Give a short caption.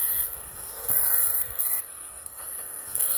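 Angle grinder with a thin disc grinding steel bolt ends down flush with a wooden saw handle. It starts with a few low knocks.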